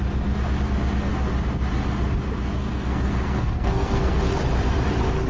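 Small workboat's engine running steadily, with wind noise on the microphone. A steady higher whine joins about four seconds in.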